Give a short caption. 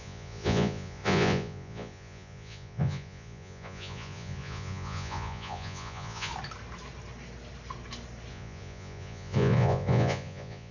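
Blended shrimp-head broth being strained through a plastic sieve into a plastic bowl: liquid dripping and pouring.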